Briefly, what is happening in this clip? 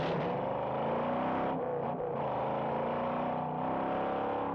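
Big V8 engines of the chasing Ford Mustang GT and the Dodge Charger revving hard in a high-speed chase, the pitch climbing and dropping again and again through the gears.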